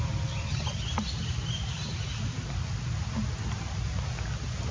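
Outdoor ambience: a steady low rumble with faint high chirps in the first half, a steady hum that stops about half a second in, and a couple of soft clicks.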